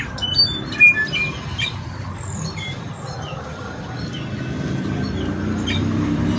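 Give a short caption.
Caged brown-backed solitaires (jilgueros) calling.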